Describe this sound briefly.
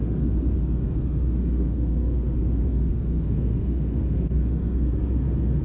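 Steady low rumble of jet engines and airflow inside the cabin of an Airbus A320-family airliner descending to land.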